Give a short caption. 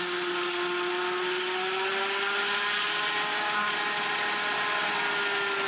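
Claas Jaguar 840 forage harvester chopping maize: a steady high-pitched whine from its chopping gear over the engine and crop flow.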